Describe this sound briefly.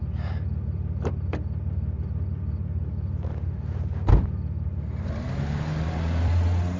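Car engine idling.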